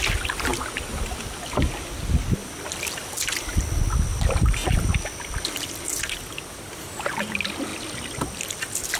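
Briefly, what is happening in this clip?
A canoe being paddled.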